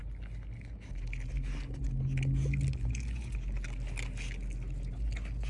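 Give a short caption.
Close handling noise as a dog's fur rubs against the phone's microphone.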